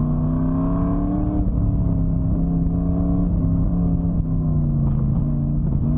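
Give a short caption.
LS1 V8 engine of an Exomotive Exocet autocross car revving up and down over and over as the driver accelerates and lifts between cones, its pitch repeatedly climbing and falling.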